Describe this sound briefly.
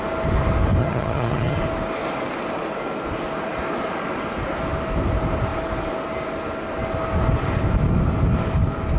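Boeing 747-8's four GEnx turbofan engines at climb power after takeoff: a steady jet roar with a constant whine in it. Gusts of strong wind buffet the microphone several times.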